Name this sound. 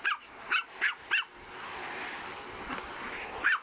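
dog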